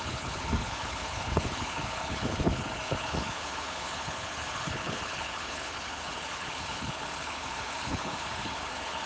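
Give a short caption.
Grapple truck's diesel engine running steadily with a steady whine from its hydraulics while the dump body is lowered and the grapple boom is worked.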